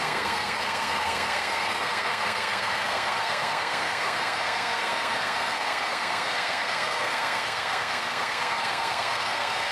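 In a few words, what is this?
motorcycle engine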